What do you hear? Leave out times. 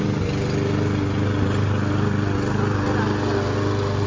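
Walk-behind gas push lawn mower running at a steady engine speed while cutting grass.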